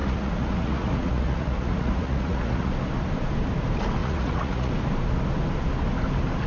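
Steady rush of a fast-flowing rocky mountain river.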